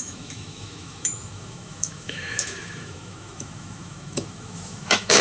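Small metal fly-tying tools clicking and fine scissors snipping as leftover thread and material are trimmed from the hook, with a short scrape partway through and a quick run of louder sharp clicks near the end.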